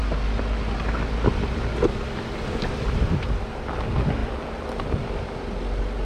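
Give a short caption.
A vehicle's engine running steadily at low speed, with wind on the microphone.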